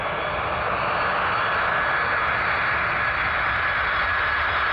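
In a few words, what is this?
jet airliner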